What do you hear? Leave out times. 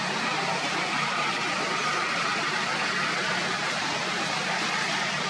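Steady outdoor background noise, an even hiss.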